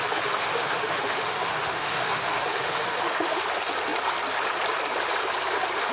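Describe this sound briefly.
Aquarium water circulating: a steady trickling, splashing rush of filter water stirring the tank's surface, with a low hum that comes and goes.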